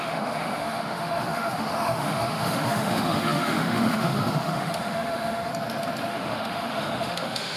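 Electric motor of a child's Radio Flyer ride-on go-kart running with a steady whine, over the hiss of its tyres on wet asphalt. It grows louder towards the middle and eases off near the end.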